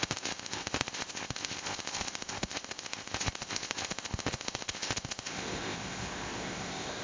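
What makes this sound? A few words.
water heater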